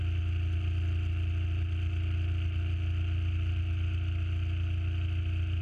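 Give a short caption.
Suzuki Intruder C800's V-twin engine running at a steady cruising speed, heard over wind noise.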